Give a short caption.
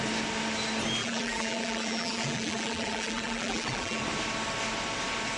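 Automatic horizontal cardboard baler running: a steady machine hum with a constant low tone under a hissing rush, holding even throughout.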